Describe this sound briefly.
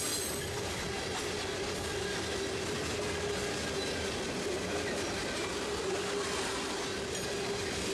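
Freight cars, mostly tank cars, rolling steadily past at close range: wheels clattering over rail joints with occasional short squeals and clanks. A steady ringing tone from the grade crossing's mechanical bell sounds over the clatter.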